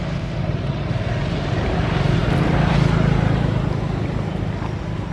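A steady low motor drone that swells slightly two to three seconds in.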